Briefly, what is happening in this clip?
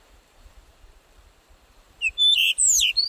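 Male blue rock thrush singing.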